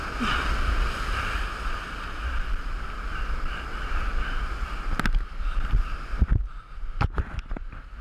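Surf crashing and washing over rocks, with wind buffeting the microphone. Several sharp knocks come in the last few seconds.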